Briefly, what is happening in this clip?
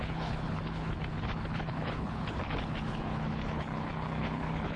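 A Yamaha V Star 650's air-cooled V-twin running steadily while riding.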